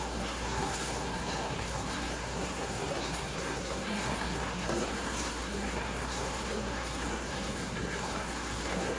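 Kitchen tap running steadily into a metal strainer in the sink, cold water rinsing cooked vermicelli noodles.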